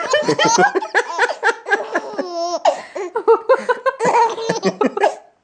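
A baby laughing in a run of short, high giggles that stops briefly near the end.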